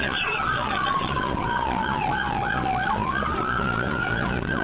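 Police car sirens during a pursuit. One siren wails in a slow sweep, falling in pitch over about three seconds and then rising again, while a second siren sounds faster, repeated yelps over it. A steady vehicle rumble runs underneath.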